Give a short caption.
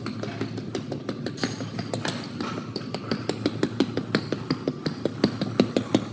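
Footsteps on a hardwood gym floor.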